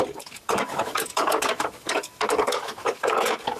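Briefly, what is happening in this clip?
Cordless DeWalt impact driver run in a series of short bursts, tightening the bolts of unistrut panel clamps over a glued-up board.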